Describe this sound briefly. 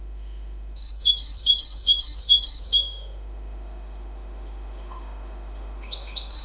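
Goldfinch × canary hybrid (mule) singing three phrases with pauses between them.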